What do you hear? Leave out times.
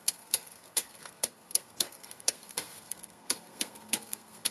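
Oak wood fire crackling.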